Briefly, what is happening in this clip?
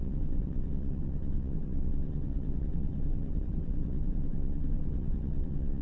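Volvo EWR150E wheeled excavator's diesel engine running steadily with a constant low hum, heard from inside the cab.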